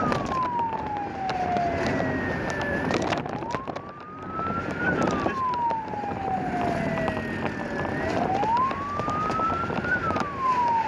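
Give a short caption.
Ambulance siren wailing.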